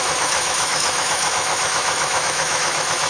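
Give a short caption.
Engine of the historic motor narrowboat Beatty running steadily, pulling a towed butty boat.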